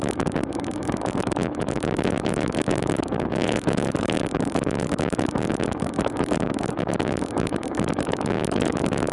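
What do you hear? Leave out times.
Steady running noise of a slow-moving motor vehicle, its engine droning evenly at low road speed.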